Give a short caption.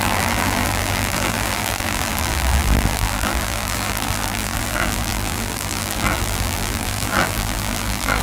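Bavarian S 3/6 steam locomotive pulling away.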